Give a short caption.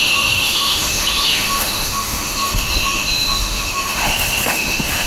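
Tropical rainforest ambience: insects droning in steady, unbroken tones over a constant background hiss.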